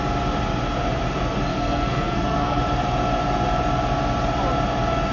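Fire engine's motor and water pump running steadily while it supplies the hoses connected to it. It is a constant low drone with a steady whine over it.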